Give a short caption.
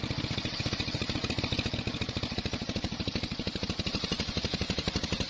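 A homemade circular saw bench running steadily, driven by an engine, as its blade cuts along a log.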